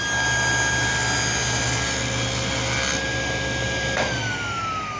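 Table saw running at full speed and ripping a strip off a hardwood blank, the cutting noise ending a little over two seconds in. About four seconds in, a click, and the motor's whine falls steadily as the blade winds down after being switched off.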